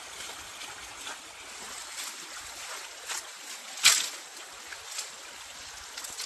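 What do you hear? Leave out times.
Dry sticks knocking and cracking against each other as a bundle of firewood is set down and sorted: sharp clicks.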